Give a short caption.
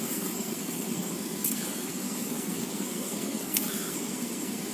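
A car engine idling: a steady low hum.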